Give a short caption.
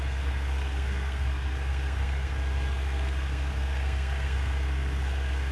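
An engine idling steadily: a constant low drone with a few steady tones above it, holding one speed throughout.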